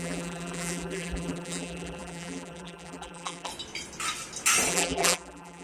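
Steel kitchen utensils clinking: a metal spoon knocking and scraping against a steel plate, with a short loud clatter about five seconds in.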